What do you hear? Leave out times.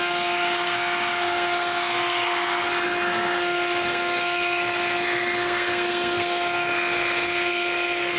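Black & Decker PD1200AV car vacuum cleaner running steadily with a constant whine while its brush nozzle sucks over a rubber floor mat. Small stones rattle now and then as they fly through the hose.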